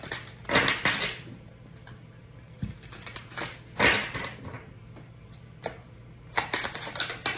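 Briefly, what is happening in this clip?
A deck of cards being shuffled by hand.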